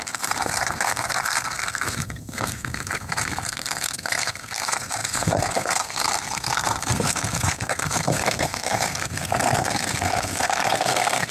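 Scissors cutting open a taped-up mailer package, with the packaging crinkling and crackling as it is cut and handled.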